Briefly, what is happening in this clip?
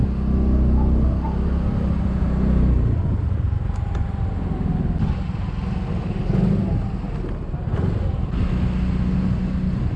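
Yamaha Mio Gravis scooter's 125 cc single-cylinder engine running on the move, its note rising and falling with the throttle, under steady road noise heard through a helmet-mounted microphone.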